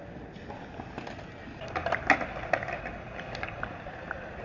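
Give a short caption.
Skateboard wheels rolling steadily, broken by several sharp clacks and slaps of the board striking the ground.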